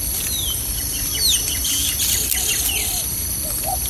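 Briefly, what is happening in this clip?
A bird cooing.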